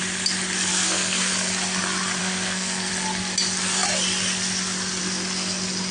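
Chicken pieces and fried onions sizzling in hot oil in a kadai while a metal spatula stirs them, with two light clicks along the way. A steady low hum runs underneath.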